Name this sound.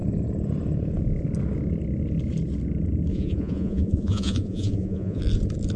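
boat engine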